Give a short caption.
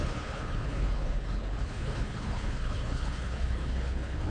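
Street traffic on a narrow town street: cars passing with a steady low rumble, under the chatter of passers-by.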